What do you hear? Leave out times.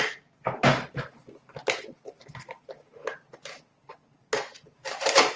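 Trading cards and foil pack wrappers being handled.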